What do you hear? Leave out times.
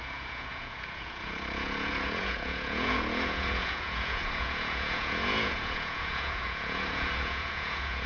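Yamaha WR450F single-cylinder four-stroke dirt bike engine under riding load, its pitch rising and falling over and over as the throttle is worked and gears change along a trail, with wind rumble on the helmet-mounted camera's microphone.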